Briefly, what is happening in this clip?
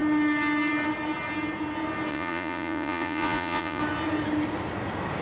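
Electric locomotive hauling a freight train, sounding its horn in two long blasts as it passes at speed.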